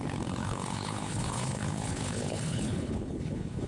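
Off-road trail motorcycle engines running under throttle on a muddy track, easing off about three seconds in.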